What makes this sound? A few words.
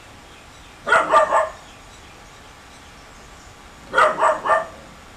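dog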